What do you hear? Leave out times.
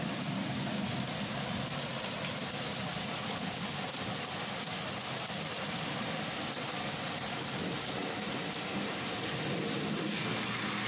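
Steady rain falling on a street and surfaces, with fine patter of drops.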